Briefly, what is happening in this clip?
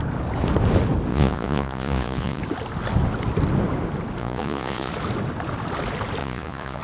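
Small sea waves breaking and washing in over a shore of pebbles and rounded stones, a rushing that swells and ebbs.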